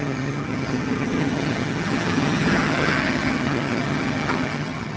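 A small engine running close by. It grows louder toward the middle and fades near the end, like a vehicle going by.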